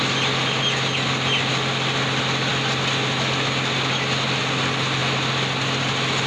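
Kinnow orange waxing and packing machine running: a steady mechanical hum with a constant low drone and an even noise of conveyors and rollers carrying the fruit.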